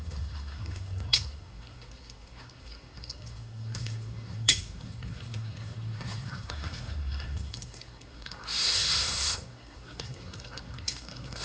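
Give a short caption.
Close-miked eating of noodles: wet chewing and mouth sounds.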